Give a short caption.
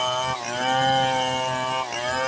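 Stihl 070 two-stroke chainsaw ripping lengthwise along a log under load.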